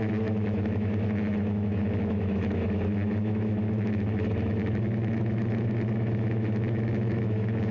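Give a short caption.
Hexacopter's six brushless motors (Turnigy NTM 750Kv) spinning 10-inch propellers, heard from the craft's onboard camera as a loud, steady drone of several stacked pitches that waver slightly as the throttle changes.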